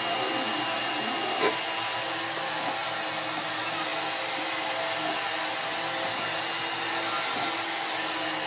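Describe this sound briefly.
3D printer printing: a steady whir of fans and motors.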